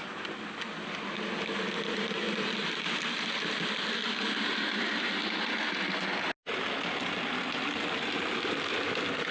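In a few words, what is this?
train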